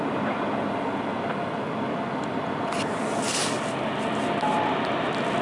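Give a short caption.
CN freight train's lead diesel locomotives, an SD70M-2 and a GE C44-9W, drawing nearer, a steady engine rumble slowly growing louder.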